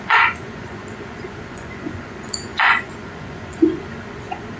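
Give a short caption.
Eating sounds from someone eating rice and fried fish by hand: mostly quiet.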